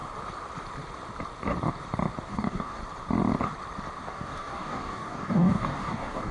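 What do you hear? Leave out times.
Rushing water of a shallow stream riffle, a steady rush with scattered knocks and bumps over it.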